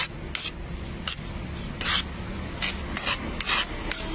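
Spoon scraping and stirring a sticky paan filling with syrups on a plate, in repeated short strokes about every half second, over a low steady hum.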